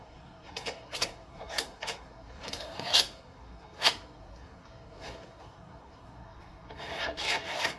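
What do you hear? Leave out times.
Pencil scratching on wood in short, irregular strokes as outlines are traced around wooden templates onto wood blanks.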